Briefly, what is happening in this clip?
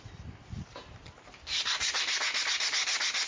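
Sandpaper rubbed by hand over a wooden axe handle.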